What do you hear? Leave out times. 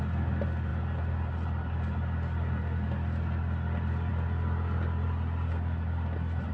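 Vehicle engine running steadily under way, heard from inside the cab with road noise.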